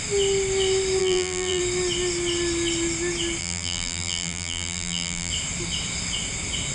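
Night insects such as crickets chirping in a steady pulsing rhythm, about three chirps a second, over a high continuous insect drone. About half a second in, a long low tone sounds for about three seconds, sinking slightly in pitch.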